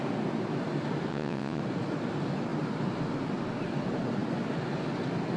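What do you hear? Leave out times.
Steady outdoor noise at a pier beside a moored warship: a wash of wind with a faint, even machinery hum underneath.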